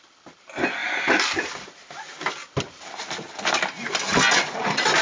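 Nylon carry bags rustling and camping gear knocking as it is handled and packed, beginning about half a second in with many short clatters and growing busier toward the end.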